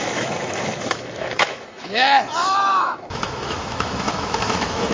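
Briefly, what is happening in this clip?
Skateboard wheels rolling over concrete, with repeated sharp clacks of the board popping and landing.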